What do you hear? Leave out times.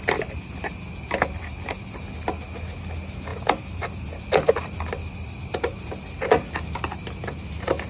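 Scattered sharp clicks and knocks of parts being handled and fitted on the small engine.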